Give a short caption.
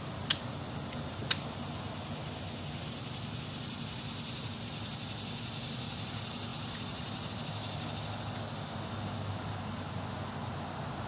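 Insects trilling steadily at a high pitch, cricket-like, over a background hiss, with a few faint clicks.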